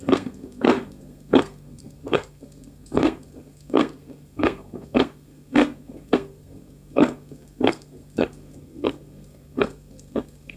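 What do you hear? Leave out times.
A person biting and chewing pieces of a white confection.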